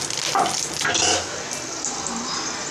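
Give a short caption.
A spatula scraping and stirring nuts and raisins frying in a nonstick kadai, over a steady sizzle.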